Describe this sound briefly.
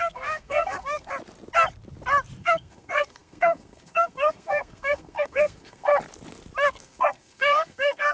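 Pack of beagles baying as they run a rabbit track.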